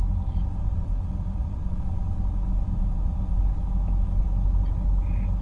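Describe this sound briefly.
Car driving at a steady cruising speed, heard from inside the cabin: a continuous low rumble of road and engine noise.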